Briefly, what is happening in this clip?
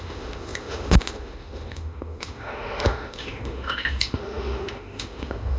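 Crisp fried puri shells of fuchka (pani puri) handled by fingers.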